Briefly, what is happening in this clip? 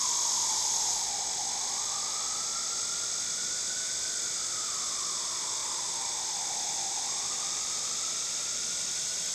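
Steady high hiss throughout.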